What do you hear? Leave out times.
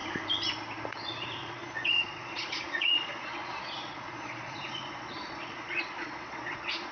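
Pre-dawn bird chorus: several birds chirping and singing over and across one another.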